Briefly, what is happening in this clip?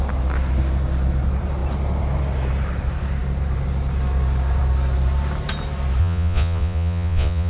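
Heavy diesel engine of earthmoving machinery running steadily with a deep drone.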